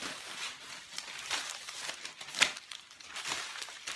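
Strips of dictionary-page paper on a tutu skirt rustling and crinkling as the skirt is wrapped around the waist and its fabric band handled. A few sharper crackles stand out, the loudest about two and a half seconds in.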